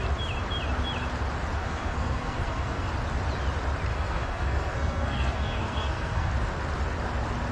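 Steady low rumbling outdoor noise. Over it a bird gives a quick run of four short falling chirps right at the start, then three more about halfway through.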